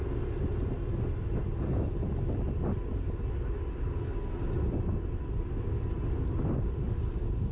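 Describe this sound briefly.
Riding noise of an e-bike on an asphalt cycle path, picked up by a GoPro Hero 9: a steady low rumble of tyres and wind with a faint steady whine.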